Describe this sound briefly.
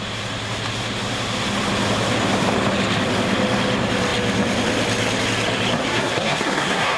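D832 'Onslaught', a Class 42 Warship diesel-hydraulic locomotive, approaching with a train of coaches, its engines growing steadily louder.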